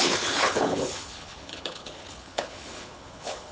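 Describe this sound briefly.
A photobook page being turned by hand.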